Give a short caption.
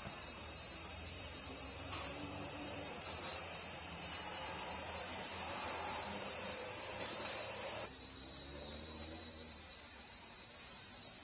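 Steady, high-pitched insect chorus: an unbroken shrill drone that does not let up, with a faint low hum beneath it.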